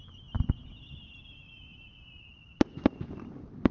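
Aerial firework shells going up with a high whistle that slides slowly down in pitch for about three seconds, then bursting with sharp bangs, three in under a second and a half near the end. There are two low thumps early on.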